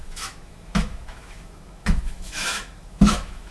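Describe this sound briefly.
Steel drywall knife scraping and clacking against the edge of a metal mud pan while loading joint compound, with strokes of the knife spreading compound on the wall between. Irregular short clacks with a few longer scrapes.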